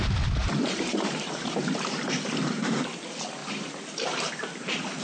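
Wind buffets the microphone for under a second. It gives way suddenly to the light, irregular splashing and lapping of a kayak paddle dipping into calm water.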